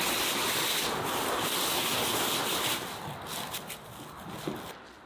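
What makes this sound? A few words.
plastic bag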